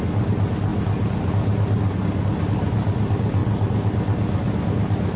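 1969 Ford Torino Talladega's 428 Cobra Jet V8 idling steadily, heard at its dual exhaust tailpipes.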